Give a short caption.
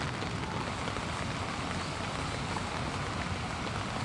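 Light rain falling steadily.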